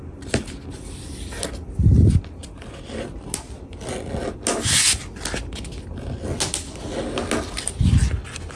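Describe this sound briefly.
Sheet of wood leather being folded and creased by hand on a cutting mat.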